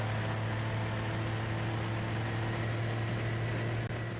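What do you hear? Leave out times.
Car engine under hard acceleration on a highway pull. Its pitch climbs slowly.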